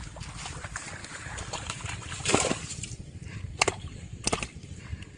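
Shallow muddy water splashing and sloshing as hands grope through flooded weeds, feeling for fish, with three sharper splashes in the second half.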